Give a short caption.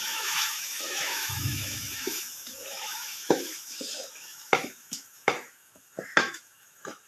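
Soaked chana dal frying in chicken masala in a pressure cooker pot, sizzling steadily while a wooden spoon stirs it, knocking and scraping against the pot.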